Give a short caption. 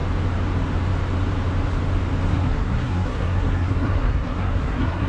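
Steady low hum of a moored catamaran ferry's onboard machinery running, with a fainter higher drone over it.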